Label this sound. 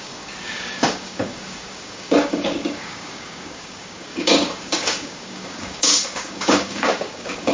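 inverter casing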